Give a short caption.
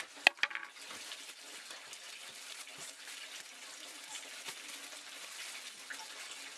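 Water splashing and trickling as small river fish are emptied from a plastic bag into a plastic basin.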